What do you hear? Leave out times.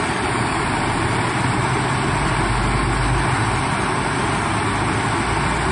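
Handheld MAPP gas torch burning with a steady hiss, heating a part so that it expands for a shrink fit onto a shaft.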